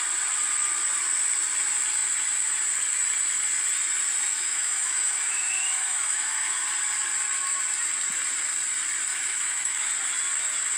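The nine Merlin engines of a Falcon 9 Block 5 first stage firing at liftoff, heard as a steady, harsh hiss-like noise, thin in the low end, through the launch webcast feed.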